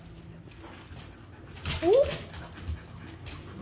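A dog gives one short, rising whine about halfway through, with only faint soft knocks around it.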